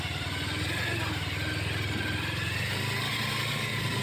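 Motorcycle engine running steadily at low speed, growing slightly louder about three seconds in.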